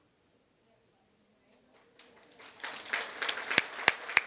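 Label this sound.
applause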